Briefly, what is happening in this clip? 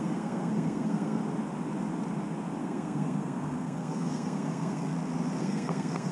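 Steady low background rumble.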